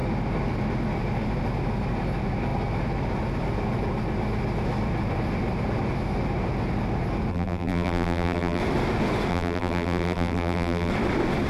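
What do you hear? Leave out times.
Loud, steady running noise of a moving intercity passenger train heard at its open door, wheel-and-rail rumble mixed with rushing air.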